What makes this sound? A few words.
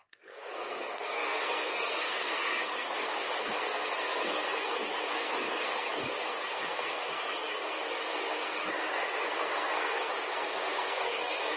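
hair dryer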